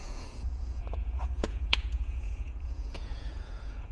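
A tablet being handled and its touchscreen tapped: a few light, separate clicks, the sharpest about two seconds in, over a low steady hum.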